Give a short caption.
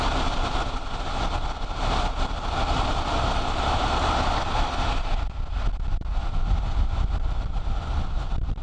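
Bucket truck's engine running steadily at idle while the boom holds the bucket up at the pole.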